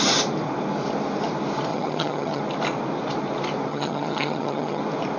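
Close-up chewing and mouth sounds of a person eating sushi. A short noisy smack comes at the very start, then small scattered clicks over a steady low hum.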